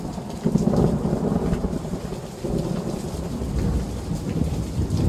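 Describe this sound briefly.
Thunderstorm: steady rain with rumbling thunder, and three louder thunder crashes spread through it.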